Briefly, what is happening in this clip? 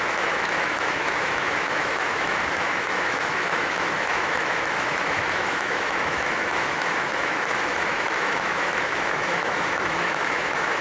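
Large audience applauding.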